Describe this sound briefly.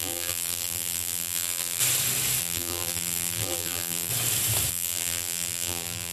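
Bean sprouts sizzling in a hot wok while a spatula stirs and tosses them, with irregular scrapes of the spatula against the pan over a steady frying hiss.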